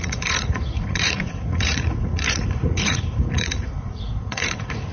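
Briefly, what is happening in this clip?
Socket ratchet wrench clicking in short strokes, about nine bursts, as a lawn mower's rear wheel fastener is undone.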